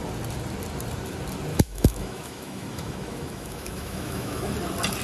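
Beef slices sizzling on a wire mesh grill over charcoal, a steady hiss and crackle, with two sharp clicks about one and a half seconds in.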